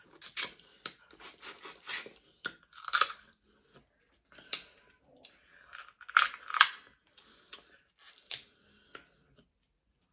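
Close-up crunching and chewing of Dungeness crab, the shell cracking in irregular sharp snaps. The loudest snaps come about six and a half seconds in, and it goes quiet shortly before the end.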